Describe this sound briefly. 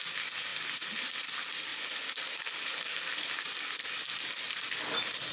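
Beef steak pieces sizzling on an electric hot plate: a steady frying hiss with scattered small pops and clicks.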